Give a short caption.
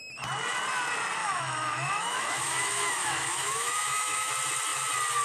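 Cordless drill-driver's small electric motor running at speed, its whine sagging in pitch and recovering as a hand pushes hard against it. It barely slows under the load.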